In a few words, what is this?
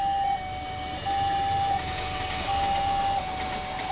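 level crossing siren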